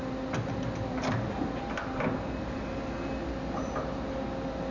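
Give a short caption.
Automatic tool changer of an Okuma & Howa Millac 4VA CNC vertical machining center swapping tools in the spindle.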